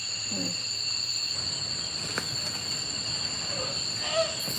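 Night insects, crickets, chirring in a steady high-pitched chorus.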